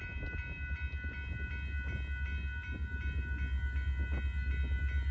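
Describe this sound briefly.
Railroad crossing bells ringing in a steady, rapid repeat over a low rumble that grows slowly louder as a Norfolk Southern freight train approaches the crossing.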